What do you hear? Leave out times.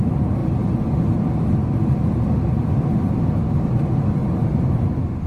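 Steady low rumble of a Boeing 747-400's Rolls-Royce RB211 engines and airflow, heard inside the passenger cabin.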